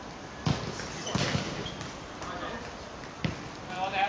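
A football being kicked and bouncing on a hard court: four sharp thuds, the loudest about one and a half seconds in, the last near the end.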